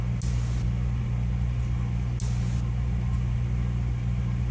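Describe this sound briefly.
Pistol shrimp snapping its claw.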